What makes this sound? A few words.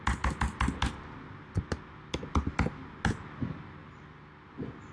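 computer keyboard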